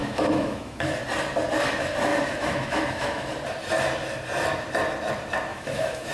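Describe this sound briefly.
A steel blade scraped along old, weathered wood, stroke after stroke at an uneven pace, shaving off the grey surface in thin curls: a rough, rasping scrape with each pass.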